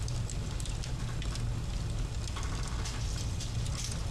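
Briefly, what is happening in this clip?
Wood fire in a fireplace crackling faintly.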